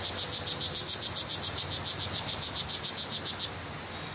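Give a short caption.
A frog calling.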